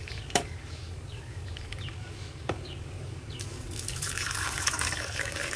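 Hot tea poured from an aluminium saucepan into glass mugs: a faint trickling pour that grows louder a little past halfway, as the next mug fills. Two faint clicks come in the first half.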